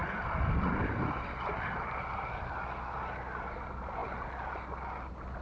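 Water sloshing around an angler wading in shallow sea water, with wind rumbling on the microphone, gustier in the first second.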